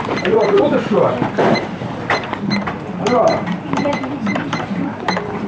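Knocks and clatter of goods being handled and rung up at a shop checkout counter, with one sharp knock about one and a half seconds in, under indistinct voices.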